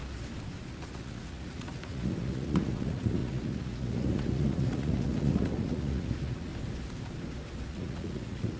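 Steady rain with low rolling thunder that swells in the middle, then cuts off abruptly just before the end.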